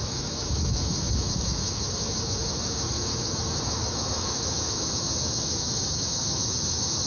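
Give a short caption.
Steady, high-pitched drone of an insect chorus, unbroken throughout.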